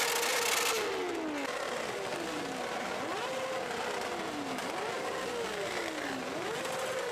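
Sportbike engine revved hard while standing, its exhaust glowing red-hot: held steady at high revs for about a second, then a run of throttle blips, each climbing quickly and dropping away, about once a second.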